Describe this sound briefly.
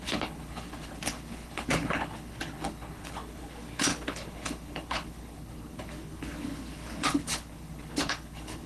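Irregular sharp clicks and knocks over a faint steady low hum, as a 2008 Galaxy box fan is handled and lifted by its carry handle.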